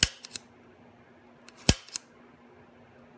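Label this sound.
center punch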